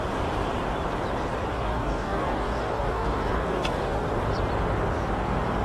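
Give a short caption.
Steady outdoor background noise with the low, distant rumble of a passenger train passing far off: an EF81 electric locomotive hauling sleeper coaches.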